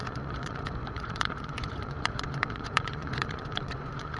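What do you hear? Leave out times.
Motorcycle engine running steadily at cruising speed in the rain, with raindrops ticking on the camera as many sharp, irregular clicks over a constant rushing noise.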